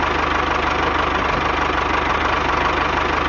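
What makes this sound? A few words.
tractor engine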